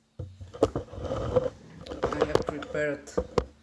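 Clicks and light knocks of small metal lock tools being handled and set down on a paper-covered table, starting about half a second in, with a brief bit of voice near the end.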